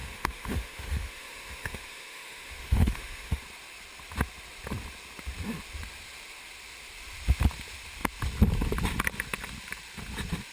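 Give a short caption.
Waterfall pouring close by as a steady rush, with many irregular loud thumps close to the microphone.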